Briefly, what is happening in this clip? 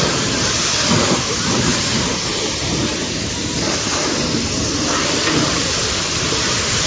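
Water jet from a high-pressure plunger-pump car washer spraying against a car, a steady hiss.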